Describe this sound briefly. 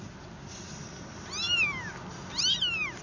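Newborn kitten mewing.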